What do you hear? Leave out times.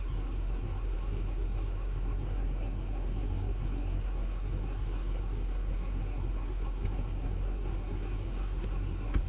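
Pickup truck's engine and road noise heard from inside the cab while driving: a steady low rumble.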